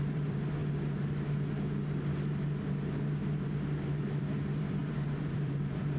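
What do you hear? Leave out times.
Steady cabin noise inside a Boeing 787-8 as it taxis: a constant low hum with an even rush above it.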